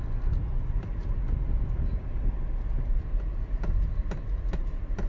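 Cabin sound of a 2019 Toyota 4Runner's 4.0 L V6 SUV crawling over a loose rocky trail: a steady low rumble of engine and tyres, with a few sharp knocks in the last couple of seconds.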